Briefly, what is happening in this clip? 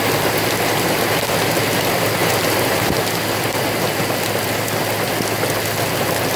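Steady rain falling in a thunderstorm, slowly easing, with a few sharp taps of single drops close by and a low steady hum underneath.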